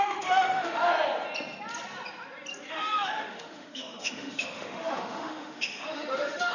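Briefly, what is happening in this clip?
Basketball game sounds in a gymnasium: a ball bouncing on the hardwood court.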